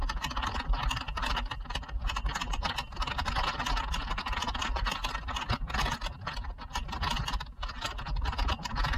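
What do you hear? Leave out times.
A Vespa scooter towing a small aluminium-and-foam teardrop trailer over dry pasture.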